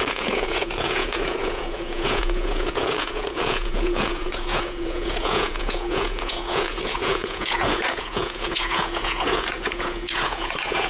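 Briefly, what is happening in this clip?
Frost-covered ice being bitten and chewed close to the microphone: continuous, dense, irregular crunching. A steady faint hum runs underneath.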